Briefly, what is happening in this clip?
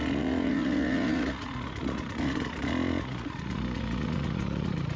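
KTM dirt bike engine under load on a rough climb, its pitch rising and falling again and again as the throttle is opened and rolled off.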